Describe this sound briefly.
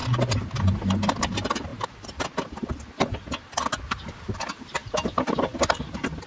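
Irregular metallic clicks and rattles of a hand wrench working the mounting bolts of a metal MOLLE storage panel as it is tightened down.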